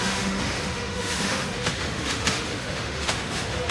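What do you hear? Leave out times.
Freight train of gondola cars rolling past, steel wheels clicking and rattling on the track.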